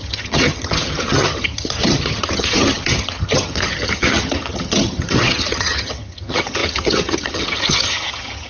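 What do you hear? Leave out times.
Glossy slime with clay and glitter mixed in, being stretched, folded and pressed by hand, giving irregular crackles and pops.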